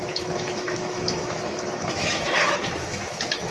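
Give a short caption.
A pua of batter deep-frying in hot oil in a kadhai: steady sizzling, with a few sharp clicks of a metal slotted spoon against the pan.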